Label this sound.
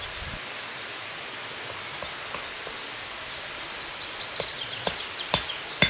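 hatchet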